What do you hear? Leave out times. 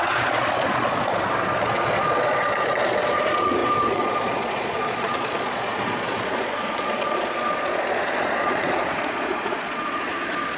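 HO-scale model train running on its track, heard from a camera riding on it: the locomotive's small electric motor whirring with a steady high whine, with the rattle of wheels on rail.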